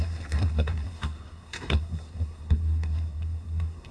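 Light, irregular clicks and taps of small hard parts being handled: a ground-down metal peg being tried against the hole in a horn powder horn.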